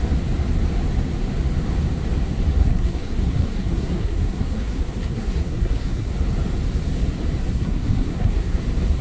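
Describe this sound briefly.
Running noise of a Siemens Desiro ML (class 460) electric multiple unit at speed, heard through an open window: a loud, steady rush of air and wheel-on-rail rumble, heaviest in the low range.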